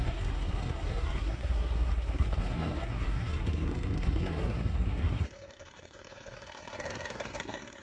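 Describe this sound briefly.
Universal U445 DT tractor's diesel engine running steadily while driving a rotary tiller, loud and heavy from inside the cab.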